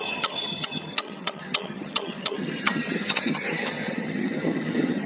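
Metal clicking, about three clicks a second, as a 17 mm socket wrench is worked on a Honda Wave Alpha's oil drain bolt. A low rubbing noise joins between about two and five seconds in.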